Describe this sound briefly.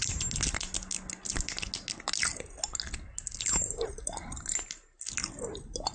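Close-miked ASMR mouth sounds: a dense, uneven run of wet clicks, smacks and pops, with a few louder low swells in between.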